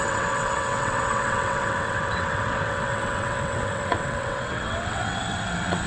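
Motor and propeller of a radio-controlled Eratix aerobatic model airplane running at a steady pitch on the ground, then rising in pitch about four and a half seconds in as the throttle is opened for takeoff. Two faint clicks near the end.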